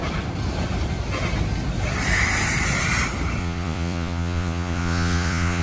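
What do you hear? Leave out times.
Puffing Billy narrow-gauge steam train running past, faint exhaust beats over a steady low rumble.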